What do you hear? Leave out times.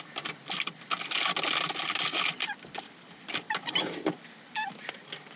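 Small objects being rummaged through and handled: scattered knocks, clatters and rattles with stretches of rustling, and a few short squeaks.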